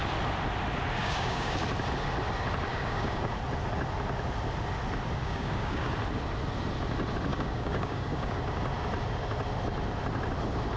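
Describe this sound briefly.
Steady wind rumble on the microphone and road noise from a motorcycle riding along at speed.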